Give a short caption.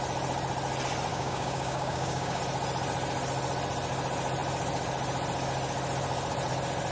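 Vertical hydraulic clothing baler's electric motor and hydraulic pump running steadily through a press cycle.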